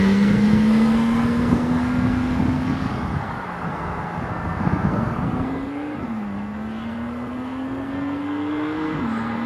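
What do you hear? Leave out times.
A Porsche 911 997.2 Turbo S's twin-turbo flat-six pulls away hard on its stock exhaust. The engine note climbs and drops sharply with each quick upshift. Later it accelerates again toward and past close by.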